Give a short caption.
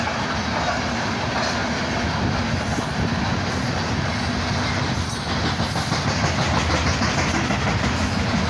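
Loaded coal hopper cars of a freight train rolling past close by: a steady rumble and clatter of steel wheels on the rails, swelling and easing slightly as the cars go by.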